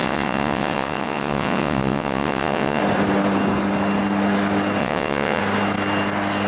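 Walk-behind lawn mower running steadily as it is pushed along, a loud, even motor hum.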